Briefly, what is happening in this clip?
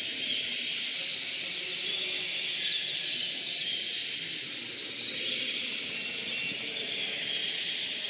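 A hall full of caged canaries and finches singing and chirping all at once: a dense, unbroken chorus of high trills and twitters.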